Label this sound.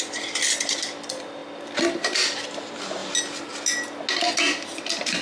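jar lid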